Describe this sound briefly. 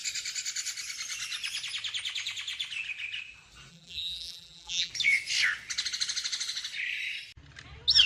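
Common myna calling. It gives bursts of rapid repeated clicking notes and short whistled chirps.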